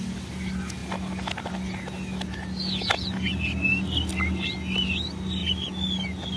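Small birds chirping in quick, repeated short calls, busiest from about three seconds in, over a steady low hum. A few light clicks of hard plastic toy parts being handled.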